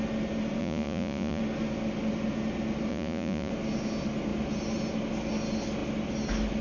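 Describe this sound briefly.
Mercedes-Benz Conecto K articulated city bus heard from inside the cabin.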